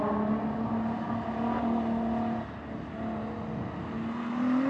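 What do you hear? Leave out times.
Nissan GT-R's twin-turbo 3.8-litre V6 driven hard, its pitch climbing under acceleration and dropping off again several times as the car is pushed between cones and turns.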